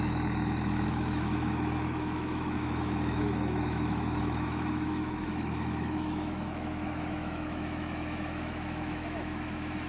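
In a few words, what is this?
tractor engine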